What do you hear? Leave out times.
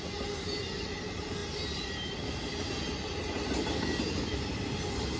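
Double-stack intermodal container cars of a freight train rolling past close by: a steady rumble and rattle of steel wheels on rail.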